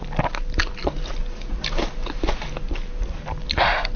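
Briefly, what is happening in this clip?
Close-miked eating of saucy stir-fried noodles.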